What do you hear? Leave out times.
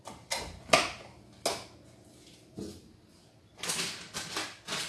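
A spoon tapping and scraping margarine off into a mixing bowl, a few separate sharp knocks.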